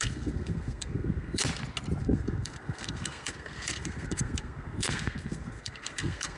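Cobra pistol crossbow with a homemade six-shot magazine being shot: two sharp snaps of the string releasing, about three and a half seconds apart, with lighter clicks of the crossbow being handled and worked in between.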